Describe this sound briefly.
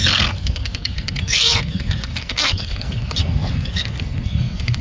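Terns giving harsh alarm calls at an intruder near their nests.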